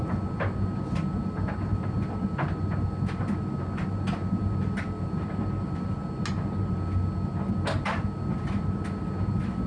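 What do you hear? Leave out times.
Electrolux front-loading washing machine running a 40°C cotton wash: a steady motor hum with a thin high whine, and irregular clicks and knocks as the load turns in the drum.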